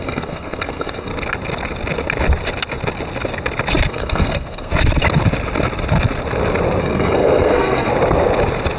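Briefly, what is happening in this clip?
Hand tools being worked on a spark plug deep in a boxer engine's cramped bay: a ratchet, socket and extension give scattered irregular clicks and knocks against metal, over the rustle of clothing rubbing on the engine.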